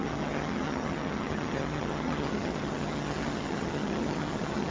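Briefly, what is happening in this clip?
Veneer roller dryer line with its automatic feeder running: a steady, loud mechanical din with a low hum that swells a little now and then.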